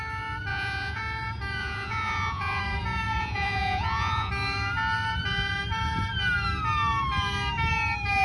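Several emergency-vehicle sirens sounding together on fire-service display vehicles: a slow wail that sinks and climbs over a few seconds, with two-tone sirens alternating high and low about twice a second. A steady low vehicle rumble runs underneath.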